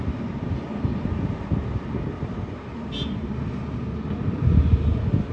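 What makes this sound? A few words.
excavator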